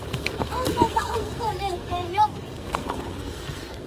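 Young children's voices calling out in high, sliding cries that are not words, with light water splashing as they move through shallow muddy water.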